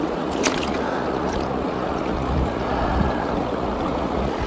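Mountain stream water rushing steadily over rocks, with a brief click about half a second in.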